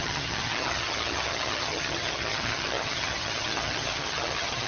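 Many thin streams of water falling from above into a fish pond, making a steady splashing hiss.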